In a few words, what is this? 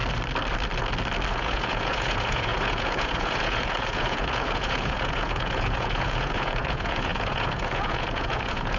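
car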